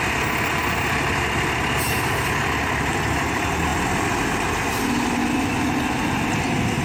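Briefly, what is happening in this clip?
Mack LR garbage truck with a Heil Freedom body, its engine running loudly as the truck pulls away, with a couple of short hisses of air from its air brakes.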